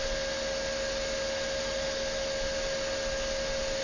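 Steady hum with one clear, unchanging tone over a low hiss: background noise in the recording.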